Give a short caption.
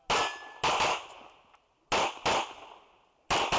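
1911-style pistol firing rapid strings of two to four shots in quick succession.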